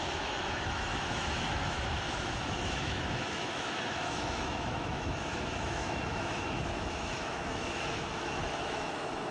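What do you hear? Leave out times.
Ryanair Boeing 737-800's twin CFM56 jet engines running at low power as the airliner taxis along the runway.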